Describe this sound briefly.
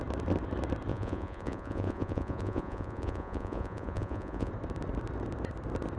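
Road and engine noise inside a moving car, a steady low rush broken up by many small clicks.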